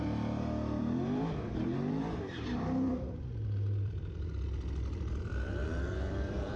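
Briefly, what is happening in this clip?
Chevrolet Camaro drag car's engine revving hard through a burnout on the starting line.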